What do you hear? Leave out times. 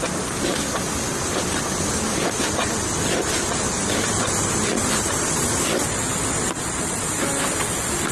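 Insects buzzing and chirring steadily and high, with scattered sharp clicks of a knife chopping leeks on a metal plate.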